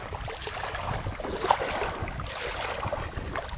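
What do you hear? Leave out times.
Water sloshing and splashing around a person's legs as he wades in a shallow river.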